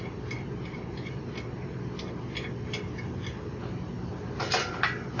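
Bicycle bottom bracket cone nut being spun off its threads by hand, giving faint even ticks about three a second, then light metal-on-metal clinks near the end as the cone and bearing parts are lifted off. A steady low hum runs underneath.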